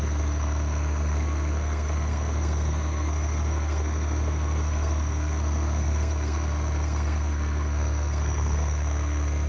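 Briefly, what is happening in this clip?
M35A2 deuce-and-a-half's multifuel turbocharged inline-six diesel running steadily as the truck pushes through deep floodwater, heard from the cab as a constant deep drone with a thin high whine over it.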